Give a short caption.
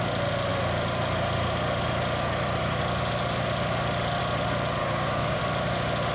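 Small gasoline engine powering a hydraulic pile-hammer rig, running steadily, with a few sharp knocks scattered through.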